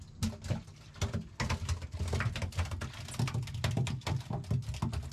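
Rapid, irregular knocks, slaps and low thumps on a fiberglass boat deck, several a second, as fish and gear are handled around a livewell and bucket.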